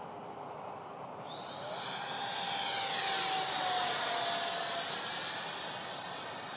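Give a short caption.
Radio-controlled Freewing Gripen model jet's 80 mm nine-blade electric ducted fan whining as the jet makes a close pass.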